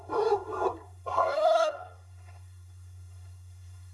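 A woman laughing hard in quick high-pitched bursts, ending about one and a half seconds in with one long rising-and-falling cry of laughter. After that only a steady low electrical hum is left.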